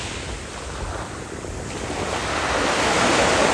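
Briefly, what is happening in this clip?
Small sea waves breaking and washing up a pebble beach.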